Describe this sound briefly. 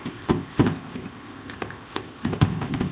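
Aerial fireworks display.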